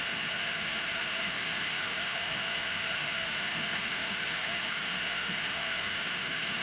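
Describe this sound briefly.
Steady rushing hiss of a tall, narrow waterfall pouring down a rock face onto the rocks below, unchanging throughout.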